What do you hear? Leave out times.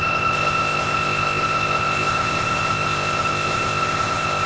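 Electric motor and generator test bench running steadily at speed: a continuous electric whine with two steady high tones over a broad mechanical hum.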